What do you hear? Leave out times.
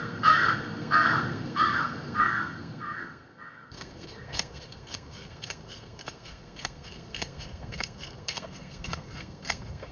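Pogo stick bouncing on dirt, its spring and frame clicking in a steady rhythm. Before that, a run of about eight short, sharp calls.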